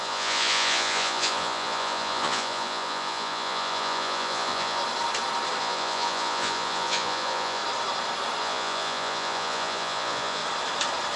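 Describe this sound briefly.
Automatic oil pouch packing machine running, with a steady mechanical noise.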